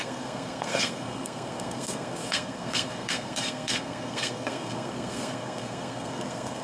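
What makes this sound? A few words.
spoon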